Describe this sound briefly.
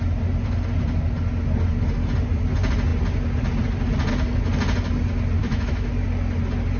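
Volvo B9TL double-decker bus's Volvo D9B 9.3-litre diesel engine running under way, heard inside the cabin, with scattered knocks and rattles from the bodywork.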